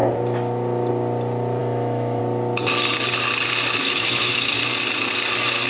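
Baldor buffer's motor running with a steady hum. About two seconds in, a star dresser is pressed against the spinning silicon carbide grinding wheel, and a loud, high-pitched screeching grind starts and holds. This is the star dresser opening up and sharpening the wheel's face after diamond dressing.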